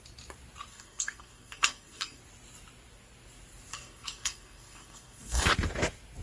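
Gloved hands handling a plastic double-pole circuit breaker: faint scattered clicks and rubs, with a brief louder rustle about five and a half seconds in.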